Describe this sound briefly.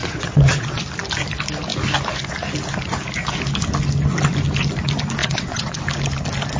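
Several puppies lapping and chewing soft food from a shared metal bowl: a steady run of small, wet, irregular clicks and slurps.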